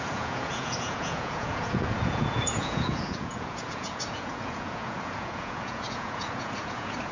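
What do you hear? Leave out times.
Lesser goldfinches giving short, high chirps in scattered quick runs over the steady trickle of a bubbling fountain birdbath.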